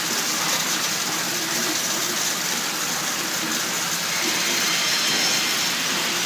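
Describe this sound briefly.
Water spray bars jetting inside the Gekko InLine Spinner's bowl as it turns in reverse, a steady hissing gush. This is the rinse stage that washes out the concentrate after discharge.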